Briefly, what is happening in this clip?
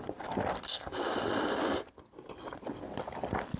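Close-up mouth sounds of chewing and crunching napa cabbage kimchi and ramen.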